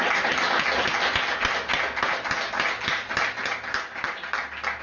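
Small crowd applauding, with sharp individual claps standing out above the rest, thinning out and dying down toward the end.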